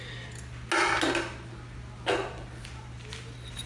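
Two knocks of metal parts and tools being set down on a pressed-steel cover: a sharp, loud one about a second in that rings briefly, and a lighter one a little past the halfway point, over a faint steady hum.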